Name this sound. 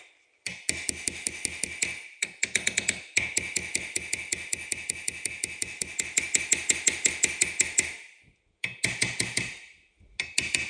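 hammer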